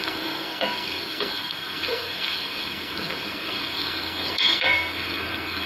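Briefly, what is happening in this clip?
Penne pasta sizzling in a nonstick frying pan while being stirred with a wooden spoon: a steady frying hiss with a few sharp knocks of the spoon against the pan.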